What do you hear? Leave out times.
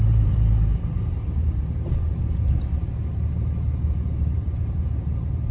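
A 2005 Dodge Ram 2500's 5.9-litre Cummins diesel and road rumble, heard inside the cab while the truck rolls slowly. The engine's low drone is steady.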